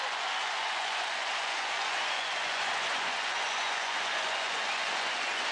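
Large stadium crowd cheering, a steady loud wash of many voices, in response to the home team recovering a fumble.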